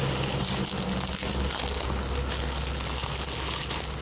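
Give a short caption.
Plastic bubble wrap crinkling and rustling as it is cut with scissors.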